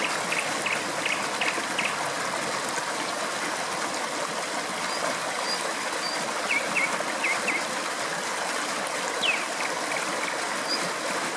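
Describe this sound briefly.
Steady rush of flowing water, with a nightingale singing over it in short phrases of quickly repeated high notes and a few quick rising whistles, several times through.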